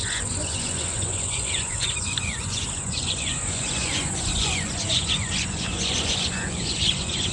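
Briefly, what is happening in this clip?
Crickets trilling steadily at a high pitch, with many short chirps layered over them.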